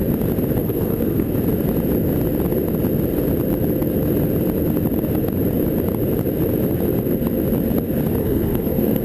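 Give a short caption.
Motorcycle riding steadily at road speed, heard from a camera on the bike: a heavy rumble of wind on the microphone over the engine's steady drone.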